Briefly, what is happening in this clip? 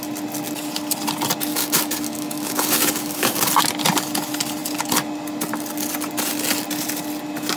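Clear plastic product bags crinkling and rustling, with many quick, irregular clicks and taps, as barcode labels are peeled off a sheet and pressed onto the bagged items. A steady low hum runs underneath.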